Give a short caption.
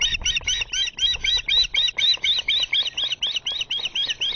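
Osprey calling at the nest with food-solicitation calls to its mate.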